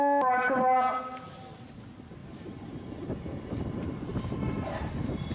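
Prayer leader's Arabic chant: a long held note that steps to a new pitch and ends about a second in. After it, a low, noisy murmur and rustle of the large congregation that slowly grows louder.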